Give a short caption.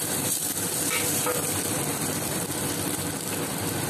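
Sliced garlic and shallots sizzling in hot oil in a black wok, stirred with a metal spatula.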